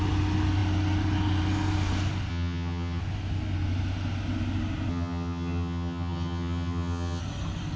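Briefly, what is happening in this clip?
Hydraulic excavator's diesel engine running steadily.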